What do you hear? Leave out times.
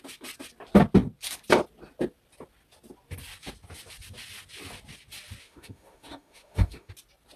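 Household cleaning and tidying sounds: scattered knocks, clicks and rubbing as things on a bed and nightstand are handled and set down.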